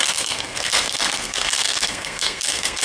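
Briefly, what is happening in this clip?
Small plastic hardware bag crinkling as it is handled and opened to take out the cooler's mounting standoffs, in an irregular run of crackles.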